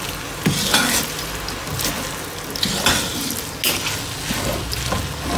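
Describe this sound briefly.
Wooden spatula stirring and scraping minced bopis around a nonstick frying pan, with irregular knocks against the pan.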